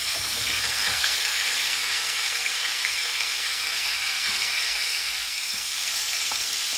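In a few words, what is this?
frying fish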